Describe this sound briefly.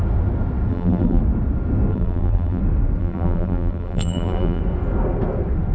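A 2004 Cannondale F400 mountain bike being ridden along a path, its tyres making a steady rumbling noise.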